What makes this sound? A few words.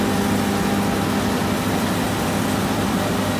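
combine harvester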